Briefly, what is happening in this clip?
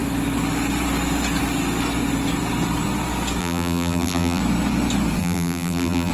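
Doosan DX10Z micro excavator's diesel engine running steadily while the boom and bucket are worked, with two brief dips in the engine note. A couple of sharp clicks.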